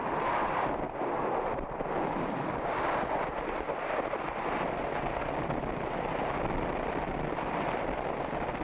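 Steady rush of wind buffeting the microphone on a moving motorcycle, with the ride's road and engine noise beneath it.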